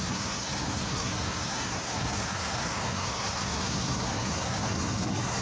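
Fountain jets splashing into a pool, a steady rain-like hiss of falling water, with wind buffeting the microphone as a low rumble that grows louder near the end.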